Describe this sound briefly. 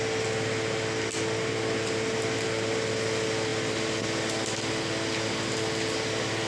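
Steady machine hum, like a running fan.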